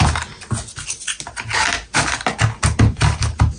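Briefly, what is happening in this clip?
Hands handling board game parts: plastic organiser trays, card stacks and cardboard tokens slid, lifted and set down in a cardboard box, with rubbing and scraping between a few sharp knocks.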